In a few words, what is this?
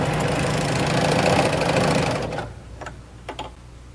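serger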